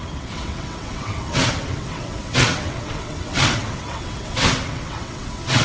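Norfolk & Western 611, a J-class 4-8-4 steam locomotive, exhausting in slow, evenly spaced chuffs about one a second as it works a heavy train at low speed, over a steady hiss of steam.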